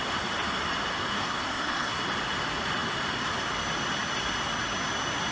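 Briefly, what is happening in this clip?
Krones Lavatec KD-2 double-ended bottle washer running: a steady, loud industrial whir and rush with faint high whines laid over it.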